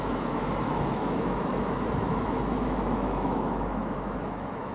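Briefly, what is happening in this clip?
Steady vehicle and road-traffic noise, a continuous low rumble that swells and fades slightly, with no distinct events.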